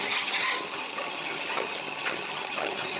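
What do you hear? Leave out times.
Metal spatulas chopping, tapping and scraping on a stainless-steel rolled-ice-cream cold plate, working a thin frozen layer of white ice cream in quick irregular strokes.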